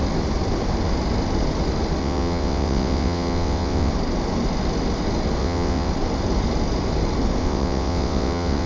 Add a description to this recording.
recorded in the back of a restaurant, near the delivery ramp and staff entrance. you can hear staff laughs and conversations through the buzz of AC units. (roland r-07)